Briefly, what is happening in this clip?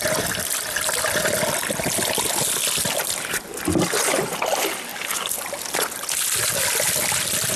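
Water splashing and trickling, with louder splashes now and then.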